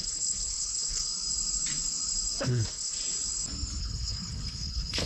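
Steady high-pitched chirring of night insects such as crickets, with a brief human voice sound about halfway through and a single sharp tap near the end.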